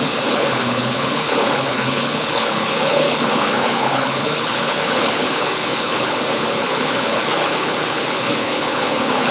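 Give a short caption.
Heavy industrial wood shredders chewing logs: an engine running under load while the rotor crushes and splinters the wood.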